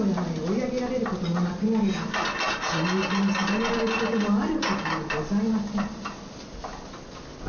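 A woman's voice reading aloud in Japanese, quiet and drawn out, trailing off near the end. A few light clicks and clinks come around the middle.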